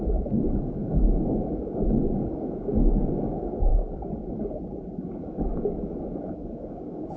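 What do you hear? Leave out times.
Muffled underwater sound picked up by a GoPro inside its waterproof housing.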